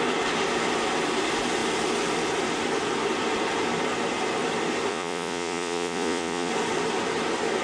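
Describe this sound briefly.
Coal forge fire under a steady air blast, a constant roar and rush of air as the steel heats in the coals.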